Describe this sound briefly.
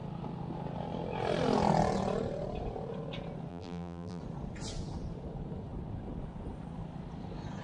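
Road traffic heard from a moving e-bike, with wind noise on the microphone.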